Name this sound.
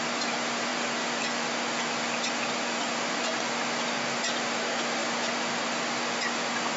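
ticking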